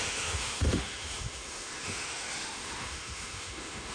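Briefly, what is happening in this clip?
Radio-controlled short course trucks racing: motors whining, rising and falling in pitch with the throttle.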